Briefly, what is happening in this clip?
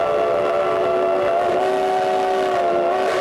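Train horn sounding one long, held multi-note chord over the rumble of the rolling cars, signalling a road grade crossing.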